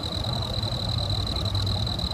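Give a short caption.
Cricket trilling: one steady, high, continuous trill that breaks off briefly a few times, over a faint low rumble.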